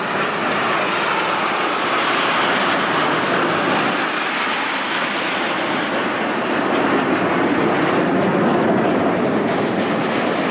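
Frecce Tricolori Aermacchi MB-339 jet trainers flying past in formation: loud, steady jet engine noise that deepens and grows a little louder in the second half.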